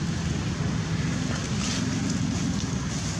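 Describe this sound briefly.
Steady outdoor background rumble with a low hum and a hiss, without change; a few faint ticks here and there.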